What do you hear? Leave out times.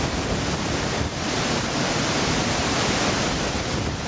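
Typhoon wind and driving rain over water gushing up out of a street storm drain.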